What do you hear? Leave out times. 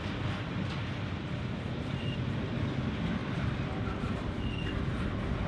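A diesel train running by close up: a loud, steady rumble of engines and rolling wheels, with a few short clacks.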